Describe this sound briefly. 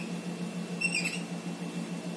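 Whiteboard marker squeaking on the board as short dashes are drawn.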